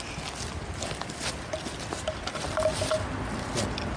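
Light scattered crunches and taps of movement on railroad track ballast, over a faint low rumble, with a few sharper taps about three quarters of the way through.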